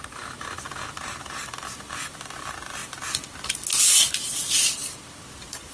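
Utility knife blade drawing through folded paper on a cutting mat, a faint steady scratching, with louder scrapes about three and a half and four and a half seconds in.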